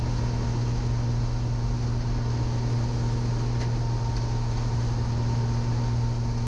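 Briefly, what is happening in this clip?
Steady low drone of a 1951 Hudson Hornet's straight-six engine and road noise, heard inside the car's bare cabin while cruising at a constant speed.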